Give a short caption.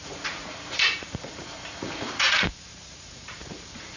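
Wooden practice poles striking each other in a sparring exchange.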